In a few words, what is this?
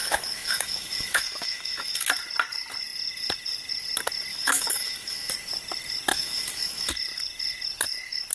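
machete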